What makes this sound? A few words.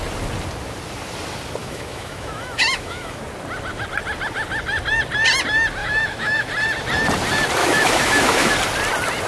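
seagull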